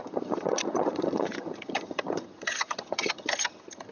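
Scattered sharp clicks, taps and light clinks of someone moving about and handling things inside the rear of a van, busiest about three seconds in.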